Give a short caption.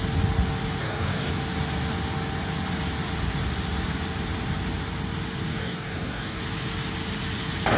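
Kubota combine harvester running as it cuts and threshes rice, a steady drone of engine and machinery.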